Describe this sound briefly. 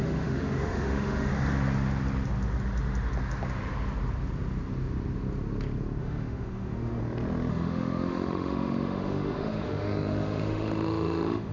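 Road traffic.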